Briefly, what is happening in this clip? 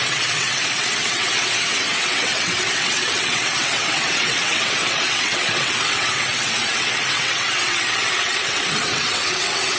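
Bridge saw's large water-cooled diamond blade cutting through granite slab: a loud, steady hissing grind, with a faint low hum from the machine underneath.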